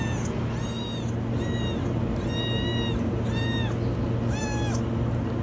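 Kittens meowing: about six high-pitched meows, roughly one a second, each rising then falling in pitch, over a steady low hum.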